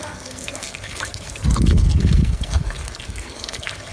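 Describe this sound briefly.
Water from a hose trickling and splashing onto a soaked rug on concrete while bare feet scrub it.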